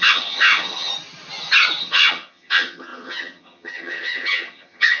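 Small toy dog yapping: a string of short, high-pitched barks, about half a dozen, with short gaps between them.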